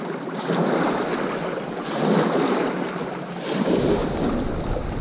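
Small lake waves lapping and splashing against shoreline rocks close to the microphone, coming in repeated surges. Wind starts rumbling on the microphone about four seconds in.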